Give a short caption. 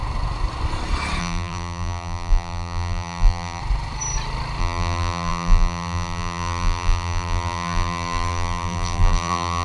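Motorcycle engine running while riding, its note rising slowly as it picks up speed.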